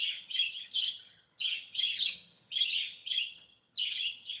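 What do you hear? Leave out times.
A flock of budgerigars chattering.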